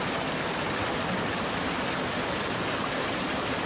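Water gushing down a stone chute in a channel that feeds a water-driven mechanism: a steady, loud rush.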